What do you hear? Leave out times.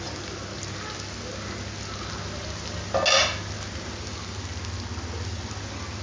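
Metal pot lid clinks as it is lifted off the kadai, and the chicken starts sizzling steadily in its oil, its liquid cooked off.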